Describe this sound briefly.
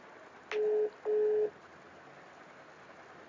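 Telephone call tone heard over a steady hiss.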